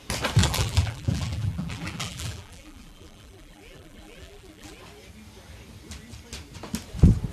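A dog's paws scrabbling and thumping on the floor as it dashes after a thrown tennis ball: a burst of irregular knocks and scuffles lasting about two seconds, then faint sounds, and a single low thump near the end.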